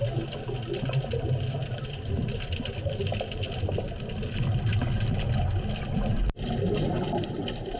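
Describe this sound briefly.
Underwater scuba-diving audio: a steady low bubbling hiss, with two louder gushes of exhaled bubbles from a diver's regulator.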